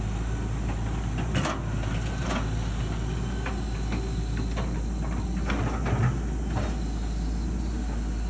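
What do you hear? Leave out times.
Hitachi EX120 hydraulic excavator's diesel engine running steadily under working load as it digs, with scattered sharp knocks and clanks from the machine at work.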